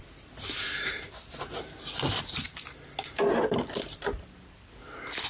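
Wrappers of trading-card packs being handled, crinkling and tearing in several short, faint rustling bursts.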